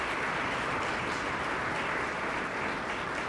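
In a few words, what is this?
applause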